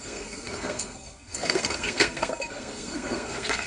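Small terracotta flower pots being shuffled upside down across a carpet: scraping and rubbing with a few light clinks and knocks, the sharpest a little over two seconds in.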